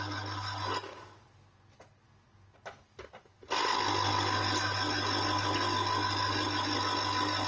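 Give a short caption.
Electric citrus juicer's motor humming steadily while an orange half is pressed onto its spinning reamer cone.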